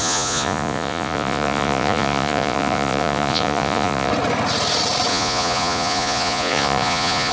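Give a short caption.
Homemade bench circular saw ripping dry acacia wood.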